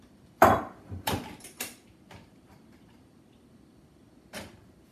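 A few short knocks and clinks of glass kitchen jars and a measuring spoon being handled and set down on the counter. The sharpest knock comes about half a second in, a few lighter clinks follow over the next two seconds, and one more comes near the end.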